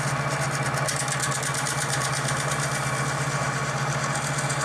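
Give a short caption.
Woodturning lathe running with a steady motor hum while a turning tool held against its spinning step pulley scrapes down the JB Weld repair, a hissing scrape that starts and stops in several passes.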